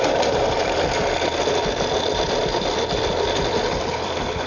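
BORK B800 blender running on its smoothie program, its blades churning fruit, coconut milk and ice in the jar: a steady, dense whir that eases slightly as the mix smooths out, with a faint high whine coming in about halfway.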